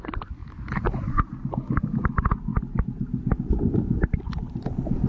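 Underwater sound from a camera below the boat: a muffled low rumble of moving water with many scattered sharp clicks and knocks.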